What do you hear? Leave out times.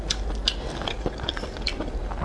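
Close-miked biting and chewing of a crunchy pickled Laba garlic clove: a steady run of small crunches and mouth clicks, with several louder crunches along the way.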